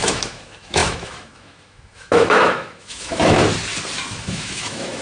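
Cardboard packing being pulled out of a long cardboard box: several sudden scrapes and knocks of cardboard against cardboard, the loudest a little over two seconds in, with rustling in between.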